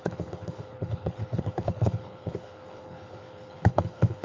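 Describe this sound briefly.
Typing on a computer keyboard.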